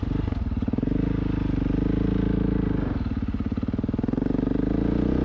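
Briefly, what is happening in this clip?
Rally motorcycle engine running hard, its revs rising and falling over and over as the rider works the throttle.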